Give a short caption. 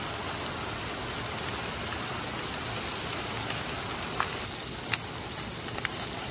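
Rushing stream water.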